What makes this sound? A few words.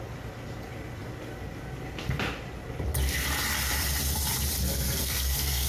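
water tap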